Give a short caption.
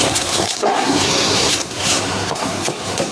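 Kitchen knife chopping fresh basil on a wooden chopping board.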